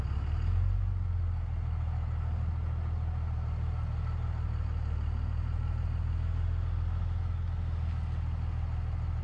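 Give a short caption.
Cummins diesel engine of a Dodge 5500 flatbed truck, running steadily with a low, even drone.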